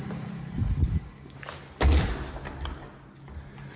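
A door shut with a heavy thud about two seconds in, amid footsteps and light taps on a hardwood floor. A steady low motor hum from outdoor landscaping equipment fades out within the first second or so.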